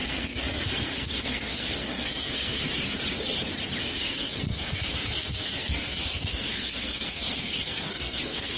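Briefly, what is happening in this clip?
Small birds chirping and twittering in the trees, a steady chatter of many thin high calls.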